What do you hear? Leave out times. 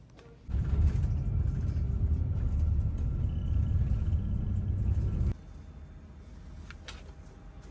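Low engine and road rumble heard from inside a bus, starting and stopping abruptly.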